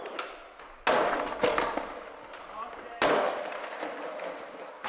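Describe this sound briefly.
Skateboard wheels rolling on rough asphalt, broken by several sharp tail snaps and landing impacts of street skating tricks.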